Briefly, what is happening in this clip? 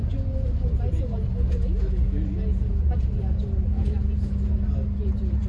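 City double-decker bus heard from inside on the upper deck: a loud low engine rumble with a steady hum that shifts slightly in pitch as it drives.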